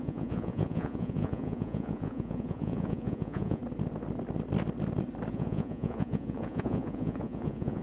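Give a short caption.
Wind rushing over a handlebar-mounted camera's microphone on a road bicycle at race speed.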